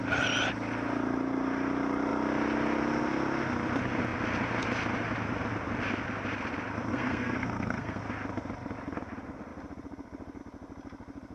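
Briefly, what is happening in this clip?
Suzuki DR650's single-cylinder four-stroke engine running under way, its pitch rising and falling with the throttle.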